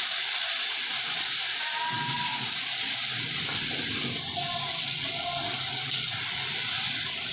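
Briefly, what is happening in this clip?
Bakwan, Indonesian vegetable fritters, deep-frying in hot oil in a wok: a steady sizzle.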